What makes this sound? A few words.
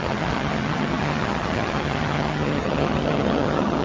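wind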